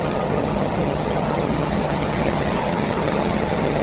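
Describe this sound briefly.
Diamond wheat thresher driven by a Ghazi tractor, running steadily while wheat is fed in: a constant loud machine drone with a steady low hum.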